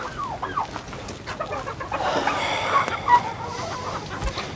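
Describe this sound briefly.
Chickens clucking.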